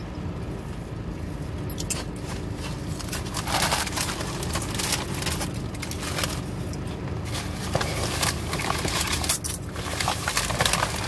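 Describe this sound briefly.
Plastic bag crinkling and rustling as food and items are handled inside a car, over a steady low cabin hum.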